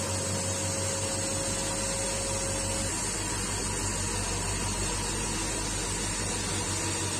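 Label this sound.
sandblaster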